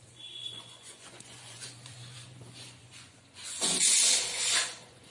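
Raw green papaya being peeled and cut against a boti blade: faint scraping strokes, then one loud hissing slice lasting just over a second, about four seconds in.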